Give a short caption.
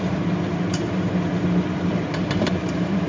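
Steady hum and whir of an electric cooktop running under a steel pot of cooking milk mixture.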